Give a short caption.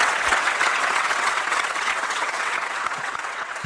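Audience applauding.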